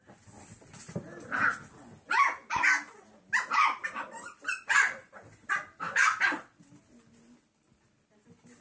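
Young puppies barking and yipping, a quick string of about ten short, high calls between one and a half and six and a half seconds in, then only a few faint sounds near the end.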